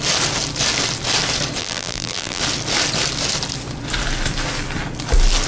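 Disposable plastic gloves crinkling as hands squeeze and pack rice into a rice ball, about two soft rustles a second. There is a short, low knock about five seconds in.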